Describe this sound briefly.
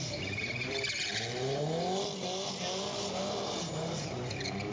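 Chevrolet Chevette wagon doing a long burnout and drifting in circles: the engine revs up and down at high rpm in repeated pulls while the rear tyres squeal and skid almost without a break.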